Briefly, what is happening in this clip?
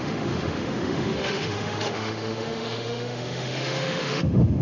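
Steady rumbling road and wind noise from a moving car.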